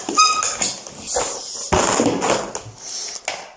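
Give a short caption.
Inflated latex balloons squeaking and rubbing under the hands as they are twisted, knotted and pressed together.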